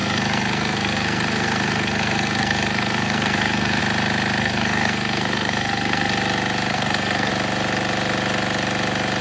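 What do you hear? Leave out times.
Yanmar L40A single-cylinder diesel engine driving a generator, running steadily on ordinary diesel under a heater load of about 1.3 kW.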